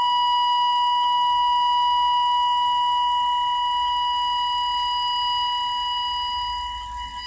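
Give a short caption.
Mechanically agitated acoustic guitar sounding a steady high ringing tone with a few overtones above it. The tone gradually fades out, its upper overtones dropping away first, as the piece dies down.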